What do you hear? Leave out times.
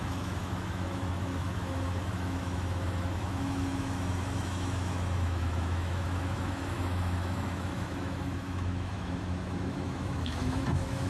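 Caterpillar 385C large hydraulic excavator's diesel engine running steadily under load while it digs and swings to load a dump truck.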